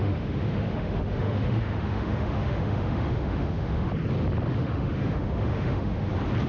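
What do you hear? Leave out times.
Polaris Sportsman 570 ATV's single-cylinder engine running steadily under way, with wind buffeting the microphone.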